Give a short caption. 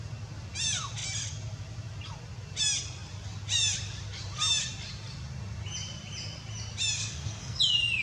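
A series of about ten short, high-pitched animal calls, each sliding down in pitch.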